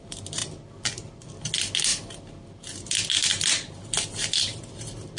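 Large kitchen knife sawing through a raw cauliflower head: crisp crunching and crackling of the florets in short spells, loudest a little past the middle.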